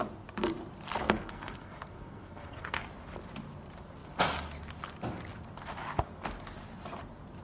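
Handling sounds of a spiral notebook, papers and a ballpoint pen on a desk: scattered light clicks and paper rustles, the loudest a sharp page flip about four seconds in.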